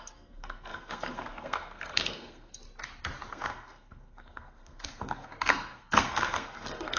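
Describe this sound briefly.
Dog working a plastic treat puzzle on a hardwood floor: irregular clacks, taps and rattles as the plastic lids are flipped open and the pieces are nosed loose and knocked onto the floor.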